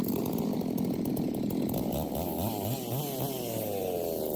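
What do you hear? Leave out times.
Ported Stihl 660 chainsaw running off the wood: it runs steadily.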